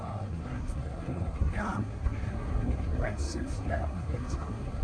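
Steady low rumble of a car driving, heard from inside the vehicle, with snatches of a voice over it.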